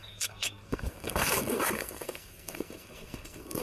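A zipper on a soft-sided tackle bag being pulled open: two sharp clicks near the start, then the zip running for under a second.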